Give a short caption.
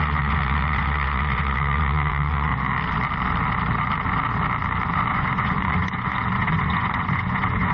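Tandem Airbike ultralight's two-stroke engine and propeller running steadily in flight, with wind rushing past the open airframe.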